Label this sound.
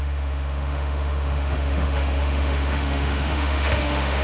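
skid steer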